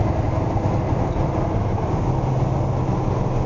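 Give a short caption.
Heavy truck's diesel engine and tyres heard from inside the cab at highway speed: a steady low drone with road rumble and hiss.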